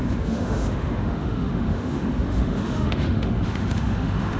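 Steady low outdoor rumble on the microphone, with a few light crunches of shingle underfoot about three seconds in.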